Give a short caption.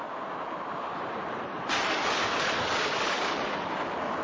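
Strong wind rushing and gusting.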